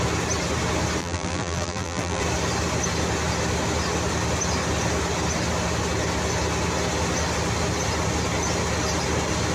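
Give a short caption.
Diesel-electric locomotive engine running at low power, a steady low hum that does not change in pitch.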